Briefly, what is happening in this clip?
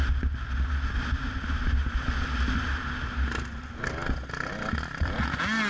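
Dirt bike engine heard from the bike's own mounted camera, revving and easing off again and again, its pitch climbing and dropping as the throttle opens and closes, over a steady low rumble.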